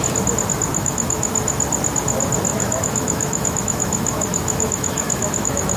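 A cricket chirping steadily: a high, evenly pulsed note repeating about seven times a second, over faint low background hiss.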